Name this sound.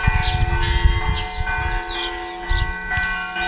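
church bell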